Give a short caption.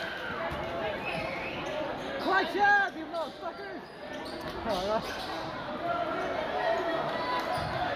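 Basketball bouncing on a hardwood gym floor during play, in short separate strikes, with crowd chatter throughout in a large indoor gym.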